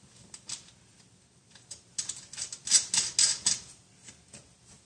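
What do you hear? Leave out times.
Small metal clicks and taps of hex nuts and ring terminals being fitted by hand onto the terminal-block studs of an electric range.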